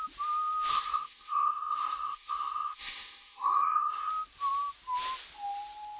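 A slow tune whistled in a single clear tone, in held notes with short breaks, with a rising slide into one note about halfway and the pitch stepping down lower near the end. Soft breathy whooshes come and go about once a second.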